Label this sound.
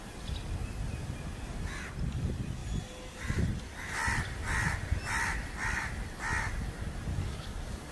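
bird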